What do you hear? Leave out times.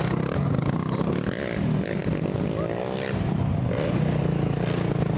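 Motocross bike engines revving loudly as a rider takes off from a jump ramp and flies through the air.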